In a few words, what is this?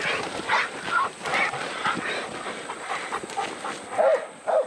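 dog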